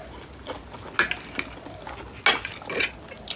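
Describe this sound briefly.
Close-miked eating sounds: chewing with a few sharp clicks of a metal fork and knife against the plate while cutting pancakes.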